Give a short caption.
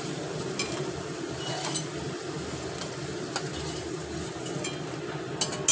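Potato pieces sizzling steadily in hot mustard oil in a metal kadai, while a metal spatula scrapes and clinks against the pan as the potatoes are lifted out.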